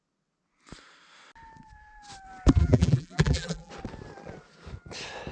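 Dogs howling in long, slowly falling notes, several at once near the end. Under them a person crawls out of a snow cave: rustling of clothing and gear on snow and a run of thumps, loudest about two seconds in. The sound starts about half a second in.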